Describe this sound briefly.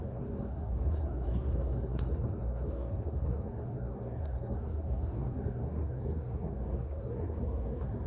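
Crickets trilling steadily in a high unbroken tone, over a low steady rumble, with a few faint clicks.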